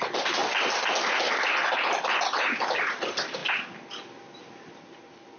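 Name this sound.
applause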